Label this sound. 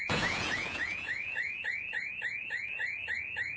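car alarm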